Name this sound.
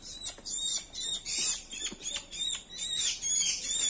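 myna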